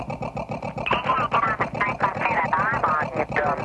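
A dense, fast stream of chopped-up voice fragments from a tape-collage sound track, speech-like but with no clear words.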